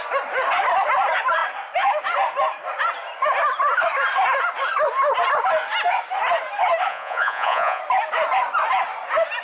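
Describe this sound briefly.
A pack of hunting dogs barking and yelping all at once without a break, many excited voices overlapping.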